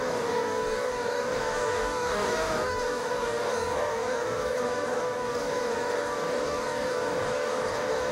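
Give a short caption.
ZMR250 quadcopter's RCTimer 2300kv brushless motors spinning 5030 carbon props, heard from on board: a steady motor whine whose pitch wavers up and down with throttle changes.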